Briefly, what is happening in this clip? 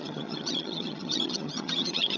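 Birds calling outdoors.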